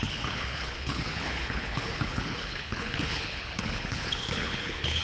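Basketball on a hardwood court: the ball bouncing and players' footsteps thudding at an irregular pace, with a few short sneaker squeaks near the end.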